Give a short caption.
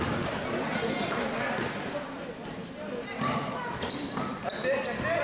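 Basketball game in a gymnasium: a ball dribbled on the hardwood court, short high sneaker squeaks, and the voices of players and spectators in the hall.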